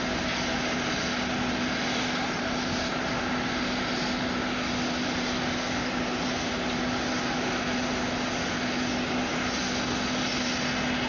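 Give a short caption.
Jet airliner engine noise.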